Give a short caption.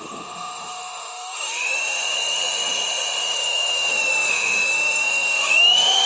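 Cordless drill motor running as it drives a screw through the gutter guard into the aluminium gutter.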